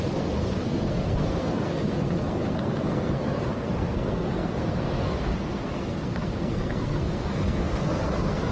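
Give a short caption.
Wind buffeting the microphone over the steady wash of surf breaking on the beach.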